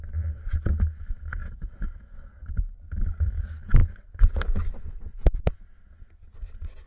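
Rumbling and knocking of handling noise on a helmet camera's microphone, uneven throughout, with several sharp clicks near the middle.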